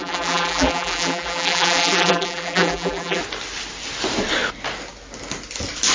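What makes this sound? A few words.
plastic packaging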